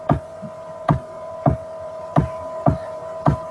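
Six sharp clicks at uneven intervals, about one every half second to second, made while a circuit diagram is being drawn on a computer, over a steady high electrical hum.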